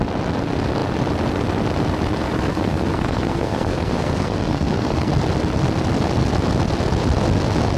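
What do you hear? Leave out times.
Wind noise buffeting the microphone of a Yamaha YZF-R3 at speed, over its 321 cc parallel-twin engine.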